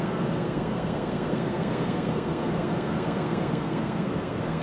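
Semi-truck cruising at highway speed, heard from inside the cab: a steady low engine drone mixed with tyre and road noise.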